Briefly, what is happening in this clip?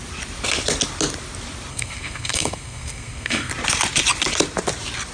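Blue Bicycle Rider Back playing cards being dealt by hand onto piles: a string of short, dry card snaps and slaps at irregular intervals.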